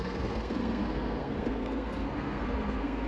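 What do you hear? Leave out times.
Steady wind rushing over the microphone and tyre noise on tarmac from riding electric two-wheelers at speed.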